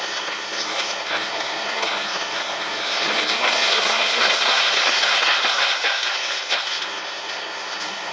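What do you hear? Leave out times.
Volvo EC480E high-reach demolition excavator's diesel engine and hydraulics running steadily, with a steady whine.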